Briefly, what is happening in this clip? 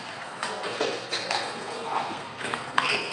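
Table tennis balls clicking off paddles and the table in scattered strokes, with people talking over them.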